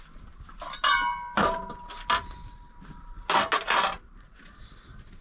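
Metal pots and utensils clanking and knocking. One strike about a second in rings on for a couple of seconds, and a louder clatter follows around three and a half seconds in.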